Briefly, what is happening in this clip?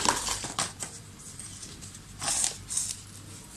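Irregular rustling and light knocks from hands handling a plastic crate and bamboo sticks on a cloth sheet.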